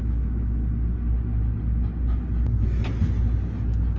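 Steady low background rumble, with a few faint clicks of a thin wire and a plastic connector being handled about three seconds in.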